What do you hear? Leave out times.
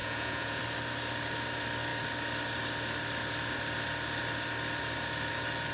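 Steady mechanical running noise with several held tones, from running refrigeration equipment around a Carlyle 06E semi-hermetic compressor. The level stays even throughout.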